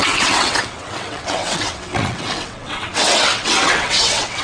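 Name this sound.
sway bar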